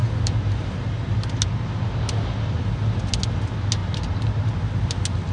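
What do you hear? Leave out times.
Steady low road and engine noise inside a car cruising on a motorway.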